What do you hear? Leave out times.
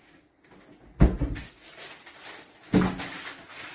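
Kitchen handling knocks.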